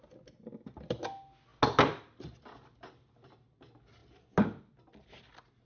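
Pliers working the steel strap and seal on a wooden ammunition crate: a run of small metallic clicks and scrapes, with two loud clatters, one a little over one and a half seconds in and another about four and a half seconds in, as the strap and lid are worked free.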